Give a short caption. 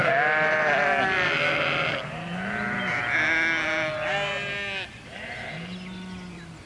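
A flock of sheep bleating, many calls one after another and overlapping, several long and quavering.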